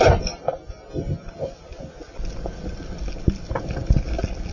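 Band-powered speargun fired underwater: a sharp crack as the rubber bands release and the shaft leaves, right at the start. Scattered knocks and clicks follow over a low rumble of water noise.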